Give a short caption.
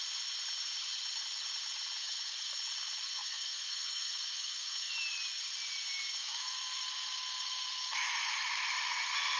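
CNC router's axis motors moving a diode laser head through an engraving, the audio sped up with the 20× time-lapse into a shrill, high-pitched machine whine with several steady tones.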